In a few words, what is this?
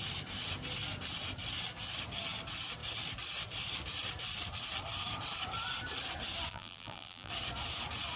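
crankshaft polishing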